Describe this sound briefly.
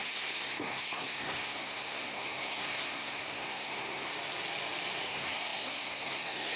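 Garlic, shallots and tomato frying in hot oil in a metal pan: a steady sizzle.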